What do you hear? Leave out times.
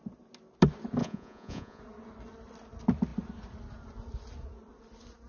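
Honey bees humming steadily from an opened hive. Sharp knocks and scrapes of a metal hive tool prying the wooden frames loose cut in several times.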